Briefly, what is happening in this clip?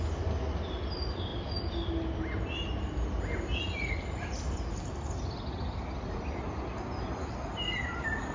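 Songbirds chirping and calling in short scattered phrases over a steady low rumble.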